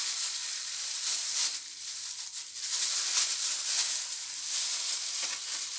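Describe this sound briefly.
Thin plastic food-prep gloves crinkling and rustling steadily as hands fold and roll a filled flatbread wrap.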